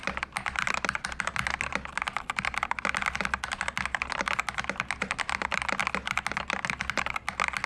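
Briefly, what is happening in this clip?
Fast, continuous typing on a KBD67 Lite R4 custom mechanical keyboard with lubed Gateron KS-3 Milky Yellow linear switches, thick XDA PBT keycaps, and a case dampened with tape and tissue, giving the muted clack described as thocky and creamy.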